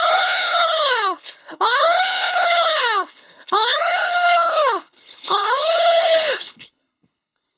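A high-pitched voice crying out a long "Aaah!" four times in a row, each call rising and then falling in pitch and lasting over a second, with short gaps between.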